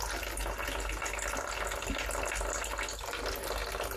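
Thin stream of water running steadily out of a reverse-osmosis filter's small hoses, the combined flow from its two membranes, with fine spattering.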